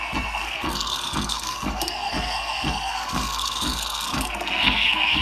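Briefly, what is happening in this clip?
Espresso machine steam wand hissing into a stainless pitcher of milk, frothing it for a cappuccino.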